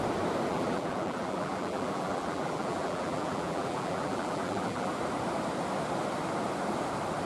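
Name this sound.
ambient noise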